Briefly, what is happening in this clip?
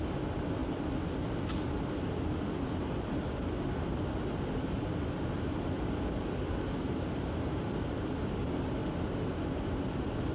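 Cabin noise of an R179 subway car under way.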